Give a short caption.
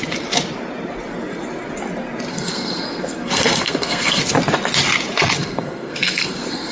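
Hands pressing moss and potting media in around orchid roots in a thin clear plastic pot. The plastic and the packing material rustle and crinkle on and off.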